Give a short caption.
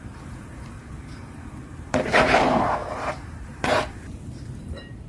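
A spoon scraping and tapping against a bowl as chopped ingredients and cooked rice are tipped in: irregular short clatters and scrapes.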